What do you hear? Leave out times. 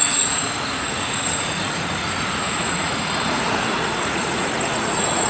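Flatout Cap580 radio-controlled aerobatic model plane flying.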